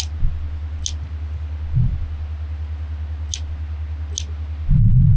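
A computer mouse button clicking about five times, single sharp clicks a second or more apart, as line ends are placed while sketching an outline in a drawing program. A faint steady low hum runs underneath, and there is a soft low rustle near the end.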